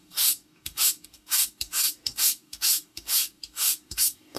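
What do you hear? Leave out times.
Fine fairy-light wire ends being sanded with a small sanding block.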